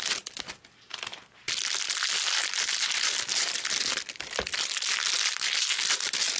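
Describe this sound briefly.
Foil wrappers of 2022 Bowman Draft Jumbo card packs being torn open and crinkled. The crinkling runs in long stretches broken by short pauses.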